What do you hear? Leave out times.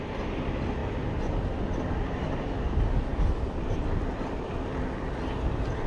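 Road traffic passing close by a moving bicycle, over a steady rush of wind and road noise.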